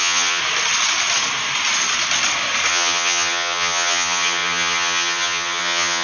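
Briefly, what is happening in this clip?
N-gauge model trains running on the layout track: a steady high hiss from wheels and motors, with dense fine clicking.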